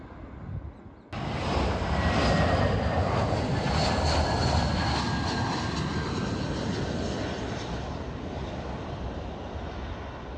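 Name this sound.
jet airliner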